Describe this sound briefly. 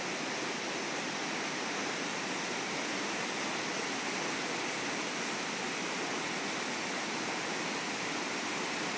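The Mississippi River in flood pouring over the St. Anthony Falls spillway and churning below it.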